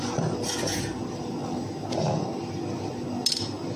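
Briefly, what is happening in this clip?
Metal spoon clinking and scraping against a glass pizza-sauce bottle and a metal pizza tray while scooping out and spreading sauce. There are about six sharp clinks, scattered.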